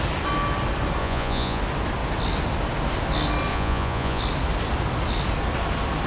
Unnamed Road, Schwetzingen, Deutschland - Schlossgarten Schwetzingen
Schritte im Kies, Rauschen des Windes in den Blättern der Bäume, Vogelgezwitscher. Morgenstimmung.